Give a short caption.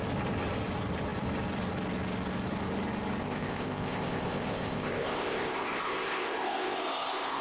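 Drag race cars' engines running loud and steady while staged at the starting line.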